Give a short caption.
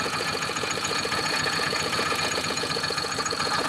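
Small fishing boat's engine idling steadily, with a fast, even knocking beat.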